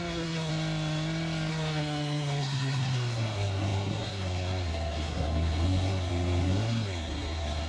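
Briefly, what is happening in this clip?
Husqvarna 576 XP two-stroke chainsaw with a 24-inch bar.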